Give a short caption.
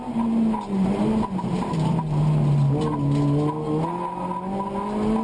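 A race car's engine heard from inside the cabin, driven hard. The revs climb and drop back again and again as it accelerates, shifts and slows for the turns.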